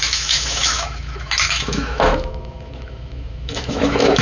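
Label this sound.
spray paint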